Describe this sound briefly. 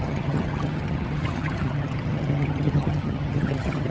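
Wind blowing on a phone's microphone over a steady noisy background, with uneven louder gusts and handling noise at times.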